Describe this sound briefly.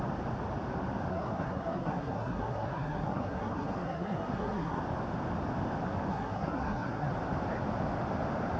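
Rushing water of the Bow River's falls and rapids.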